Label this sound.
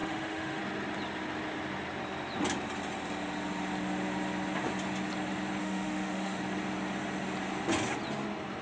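tow truck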